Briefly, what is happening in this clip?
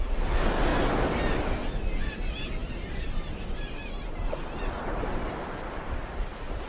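Ocean surf breaking on a beach.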